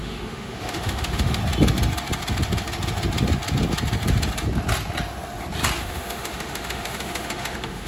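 Canon PIXMA iP2870S inkjet printer feeding a sheet and printing a colour test page: a steady motor whine with rapid clicking from the print carriage and paper feed. It starts about half a second in and stops near the end.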